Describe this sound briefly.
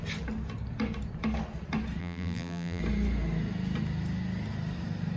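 Hand-eating sounds: fingers mixing and gathering rice and curry on plastic plates and chewing.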